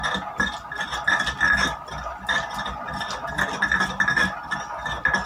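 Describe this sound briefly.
Stone pestle grinding and scraping chili sambal in a stone mortar.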